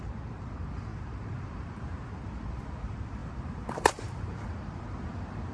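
A composite slowpitch softball bat, the Onyx El Jefe 240, hitting a softball once about two-thirds of the way in: a single sharp, loud crack with a short ring.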